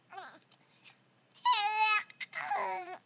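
A three-month-old baby vocalizing: a short, loud, high-pitched squeal about one and a half seconds in, then a lower, drawn-out coo. The mother takes these sounds for his attempt at "I love you."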